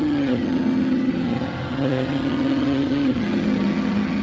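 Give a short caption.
BMW 325xi's 2.5-litre straight-six engine pulling hard under acceleration, heard from inside the cabin. It rises in pitch through the gears.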